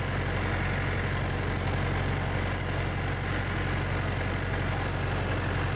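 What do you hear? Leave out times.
Farm tractor's diesel engine running at a steady speed, about 1,500 rpm, heard from the driver's seat as the tractor works across a field. The drone is even and unbroken, with no change in pitch.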